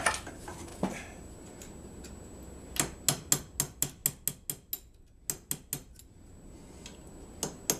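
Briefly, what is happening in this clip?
Hammer striking a steel punch with sharp metallic taps. A few scattered taps come first.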